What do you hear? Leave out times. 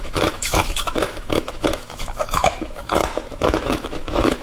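Hard ice being bitten and chewed in the mouth: a dense, continuous run of sharp cracks and crunches.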